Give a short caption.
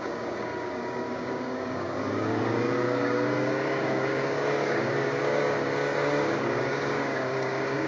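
Onboard sound of a Yamaha FZ600's inline-four engine being ridden.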